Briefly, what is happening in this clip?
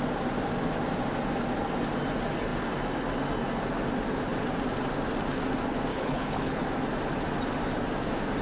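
Tractor engine idling steadily.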